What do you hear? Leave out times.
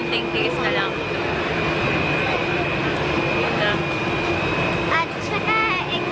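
Crowd chatter: many people talking at once in a queue, over a steady mechanical hum with a thin high whine that runs unbroken throughout.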